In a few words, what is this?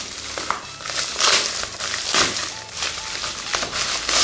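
plastic bag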